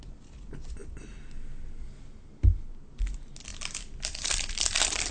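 Trading-card pack wrapper crinkling and tearing open, loudest and densest in the last two seconds. A dull thump about two and a half seconds in.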